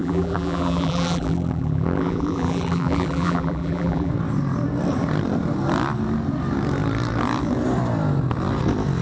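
Several motocross bikes' engines revving out of sight on the track, their pitch rising and falling again and again under throttle, overlapping.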